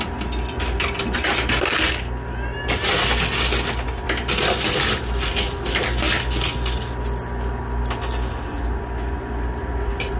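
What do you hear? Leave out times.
Coins in a coin pusher arcade machine: quarters clinking and dropping against the metal playfield and the coin pile in scattered bursts.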